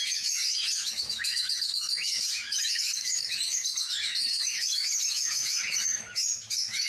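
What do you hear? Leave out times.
A colony of cockatiels chattering and calling without a break, a dense, loud mass of high-pitched chirps and squawks overlapping one another.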